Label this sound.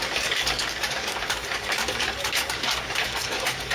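mahjong tiles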